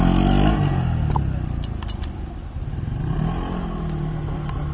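Yamaha Zuma 125 scooter's single-cylinder four-stroke engine revving hard during a wheelie, its pitch falling over the first second. It then runs quieter, with its note rising and falling.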